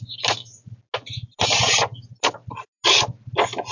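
Paper being handled: a sharp tap, then several short rustles and slides of paper sheets against each other and the desk, over a faint low hum.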